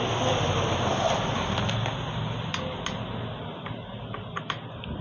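A few light clicks of a screwdriver working the screw that holds an induction heater's IGBT to its aluminium heat sink, over a broad background noise that swells in the first second or two and then slowly fades.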